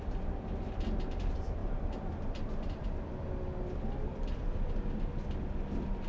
yagur junction - bus ambience
inside a walking bus, bus stop announcing sounds, someone getting out, and beatbox attempts